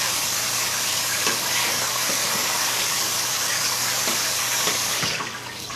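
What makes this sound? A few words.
faucet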